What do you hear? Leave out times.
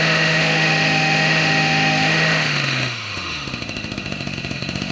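Maru two-stroke brush-cutter engine running.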